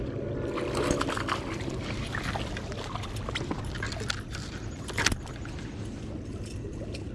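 Water sloshing and trickling around a kayak, over a steady low rumble, with scattered clicks and knocks and one sharper knock about four and a half seconds in.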